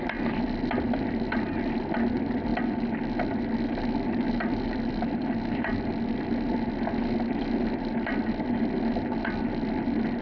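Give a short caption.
Bicycle rolling along a wooden boardwalk.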